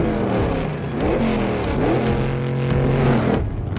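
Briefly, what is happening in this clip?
Two car engines, a Maserati sedan's and an American muscle car's, revving in turn, the pitch climbing in quick repeated rises.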